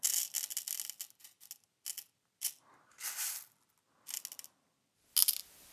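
Small pinches of tungsten shot pellets (TSS number 9s) dropping and rattling into a small metal scale tray in a string of short bursts, topping up a load being weighed.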